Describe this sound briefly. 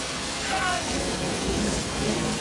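Heavy rain and strong wind in a storm over a flash flood: a dense, steady rush of noise with low rumbling under it.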